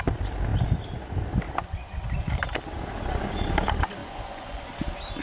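Footsteps crunching through forest undergrowth, with scattered sharp snaps and crackles of twigs and dry leaves, over a faint steady drone of insects.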